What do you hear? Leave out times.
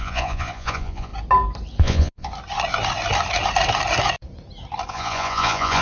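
Wire whisk beating eggs, sugar and oil in a glazed ceramic bowl, the wires swishing through the liquid and scraping the bowl, to dissolve the sugar.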